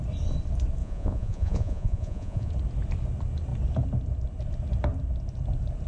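Steady low rumble with a few light knocks as a wooden spoon stirs a stainless steel pot of stew and is lifted out for a taste.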